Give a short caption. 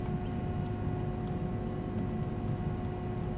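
Steady high-pitched chorus of insects, unbroken throughout, with a few faint short chirps scattered over it.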